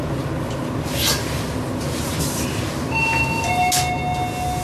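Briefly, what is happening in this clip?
Thyssenkrupp passenger lift car travelling up with a steady low rumble and a few faint clicks.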